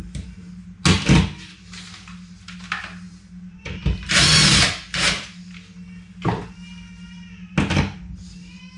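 Cordless drill-driver run in one short burst against the wall about halfway through, between clicks and knocks of the tool being handled and set in place. A fainter drawn-out whine follows near the end.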